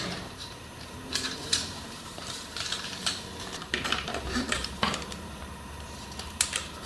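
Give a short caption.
Small hard plastic parts being handled.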